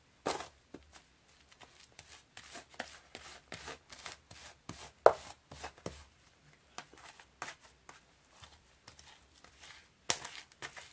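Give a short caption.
Two plastic spatulas chopping and scraping Oreo ice-cream mix on the chilled metal plate of an ice-cream pan: rapid tapping and scraping in bursts with short pauses.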